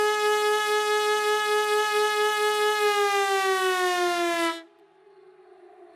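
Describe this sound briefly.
Pintsch Bamag E57 pneumatic high-performance siren sounding one blast of the fire alarm signal.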